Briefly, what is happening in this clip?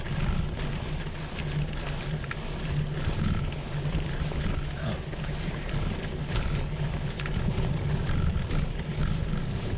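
Steady low rumble and wind buffeting on the microphone of a GoPro mounted on a moving Bombtrack Hook gravel bike, with faint clicks and rattles from the ride.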